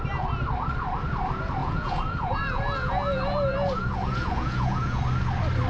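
A siren yelping, its pitch sweeping up and down about two and a half times a second over steady traffic noise. A second, lower warbling siren tone sounds briefly about halfway through.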